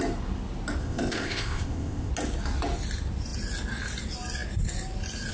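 Metal ladle stirring milk reducing to palkova in a stainless steel pan, faint rubbing with a few sharp scrapes against the pan's sides and bottom, which keeps the thickening milk from catching.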